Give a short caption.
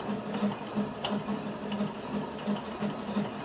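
Metal lathe running steadily, its chuck spinning a thread tap that hobs worm-gear teeth into a gear blank, with a steady pulsing hum and a fine rhythmic clatter of the cut.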